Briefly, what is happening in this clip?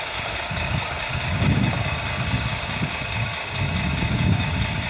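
Radio-controlled tracked loader at work pushing dirt: a steady high whine runs throughout, with surges of lower motor and gear noise that swell and fade as it drives and pushes.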